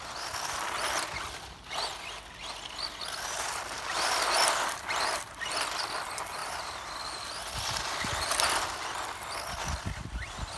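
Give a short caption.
Tamiya Super Avante 4WD RC buggy with a brushed electric motor, re-geared to a higher ratio, running and power-sliding on loose dirt. Its motor whine and the hiss of tyres spraying gravel swell and fade as it makes several passes.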